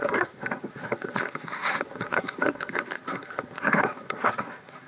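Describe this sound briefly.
Irregular rustling, scraping and clicks as a handheld phone is moved about: handling noise on the phone's microphone.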